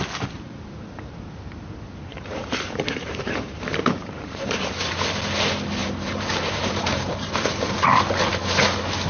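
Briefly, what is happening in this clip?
Briards romping in dry autumn leaves: paws scuffling and rustling through the leaf litter.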